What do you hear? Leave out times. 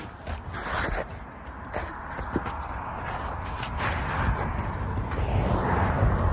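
Footsteps crunching irregularly on crusty spring snow.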